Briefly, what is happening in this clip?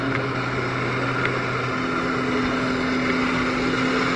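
Personal watercraft engine running at steady high revs, driving its jet pump to feed water up the hose to a flyboard, with a rush of water and wind noise over it. The engine note holds level but dips briefly a few times.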